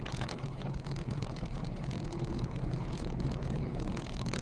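Car engine and road noise heard from inside the cabin: a steady low hum as the car slowly gathers speed.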